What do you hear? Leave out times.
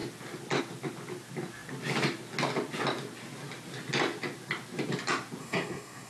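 Wooden toy trains and pieces knocking and clattering as they are handled on a wooden train table: irregular clicks and clacks.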